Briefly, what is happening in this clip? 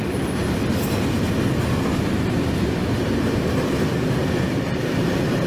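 Long freight train of covered sliding-wall wagons rolling past close by: a loud, steady rumble of steel wheels on rail with wheel clatter.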